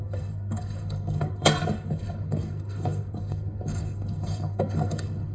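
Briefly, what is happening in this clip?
Spoon stirring chopped carrots and grated Parmesan in a stainless steel mixing bowl: soft scraping and small clinks.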